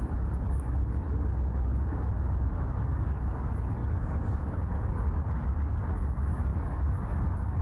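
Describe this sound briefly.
Loud, steady rumble of wind buffeting the microphone, fluttering in level without a break.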